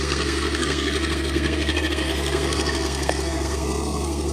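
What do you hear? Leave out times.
Hitachi hydraulic excavator's diesel engine running steadily while loading a dump truck.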